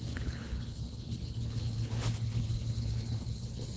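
Pontoon boat's outboard motor idling with a steady low hum.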